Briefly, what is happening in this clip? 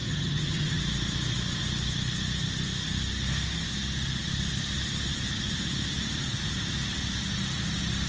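Steady low hum of an engine running, with a constant high hiss above it and no sudden sounds.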